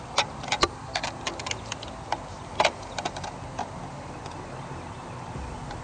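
Small irregular plastic clicks and taps from a factory taillight and a smoked aftermarket taillight being handled and turned over in the hands, a dozen or so light ticks, the loudest a double click about two and a half seconds in. The clicks stop about three and a half seconds in.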